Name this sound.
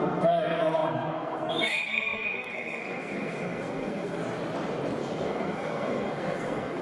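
whistle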